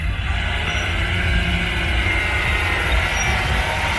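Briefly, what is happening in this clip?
Off-road 4x4 engines running at low revs as the trucks crawl down a steep slope: a steady low rumble.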